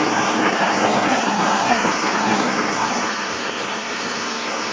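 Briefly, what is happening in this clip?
Steady rush of flowing water.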